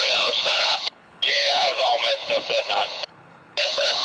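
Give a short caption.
Railroad two-way radio chatter coming over a scanner: tinny, clipped voice transmissions that cut in and out abruptly, with short gaps of quieter background between them.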